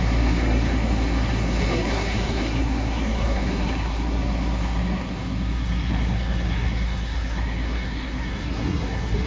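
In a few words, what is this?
tractor engine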